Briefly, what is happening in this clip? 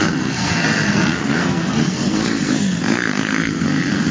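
Several motocross bikes racing on a dirt track, their engines revving up and down as they climb and clear a jump.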